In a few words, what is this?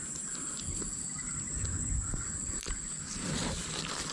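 outdoor ambience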